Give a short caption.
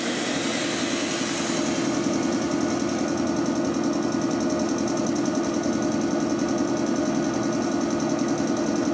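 An MH80-C1000 electric air compressor under a 113-series train car runs steadily. It is a motor-driven two-cylinder piston compressor, running with a rhythmic knocking hum as it charges the train's air supply.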